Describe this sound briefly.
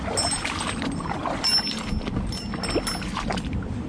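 Rustling and footsteps through long grass, with wind buffeting the microphone. A few short, high chirps and scattered light clicks come through.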